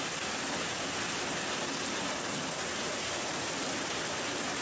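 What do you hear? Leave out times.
Heavy rain pouring steadily, a dense even hiss with no thunder.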